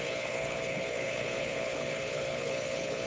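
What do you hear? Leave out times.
An electric fan running with a steady hum and whine, blowing to cool down a hot engine.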